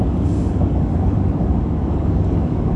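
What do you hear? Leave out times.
Steady road noise inside a car's cabin at highway speed: a low, even rumble of tyres and engine.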